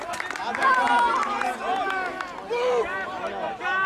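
Footballers' voices shouting and calling to each other during play, several overlapping, with a few short sharp clicks among them.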